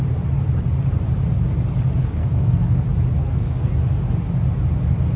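Steady low drone of a river tour boat's engine, heard from on board.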